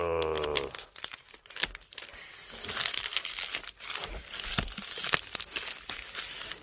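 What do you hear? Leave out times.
A USPS Priority Mail padded plastic envelope being torn open and crinkled by hand.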